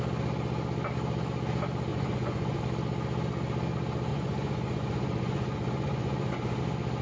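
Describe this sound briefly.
Sawmill's engine running steadily at idle, an even hum with no change in speed and no cutting, with a few faint knocks on top.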